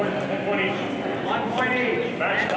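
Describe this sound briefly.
Indistinct chatter of several voices in a large gymnasium hall, with a few sharp clicks or knocks.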